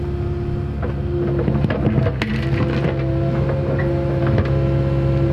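Kubota KX080-4 excavator's four-cylinder turbodiesel running under load with a steady hydraulic whine that rises slightly about two seconds in, as the bucket digs around a cherry stump with scattered cracks and snaps of roots and soil.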